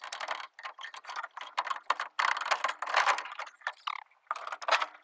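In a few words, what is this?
angle grinder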